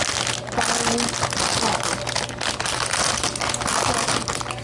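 A shiny plastic snack bag of Cheetos crinkling as it is handled and shaken about, in irregular rustling surges.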